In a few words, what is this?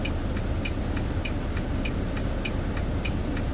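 turn signal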